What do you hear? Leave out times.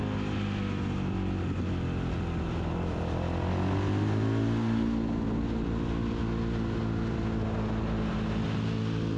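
Fantic Caballero 500 scrambler's single-cylinder four-stroke engine running under way, its pitch dropping and climbing again several times as the rider eases off and gets back on the throttle through gear changes, over steady wind rush.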